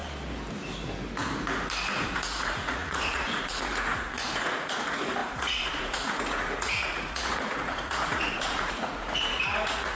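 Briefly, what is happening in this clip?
Table tennis multiball drill.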